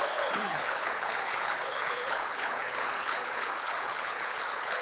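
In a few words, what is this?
applause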